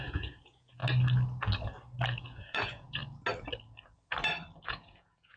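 Forks and knives clinking and scraping against ceramic dinner plates as two people eat: a string of short sharp clinks, roughly one every half second.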